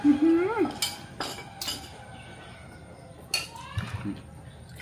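Spoons and dishes clinking a few times while people eat, with a short rising vocal sound about half a second in.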